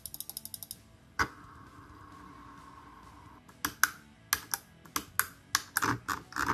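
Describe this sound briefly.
Logitech G502 Hero gaming mouse buttons being clicked, mostly as single sharp clicks pressed one after another.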